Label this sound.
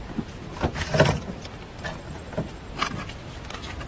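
handling noise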